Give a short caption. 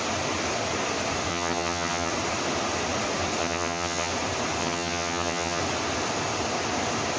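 Steady rain falling, an even, unbroken hiss of water.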